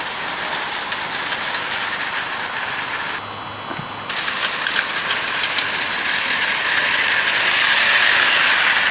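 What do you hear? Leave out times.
Garden-scale model ore train running on outdoor track: a steady rolling hiss of wheels on rail with many small clicks.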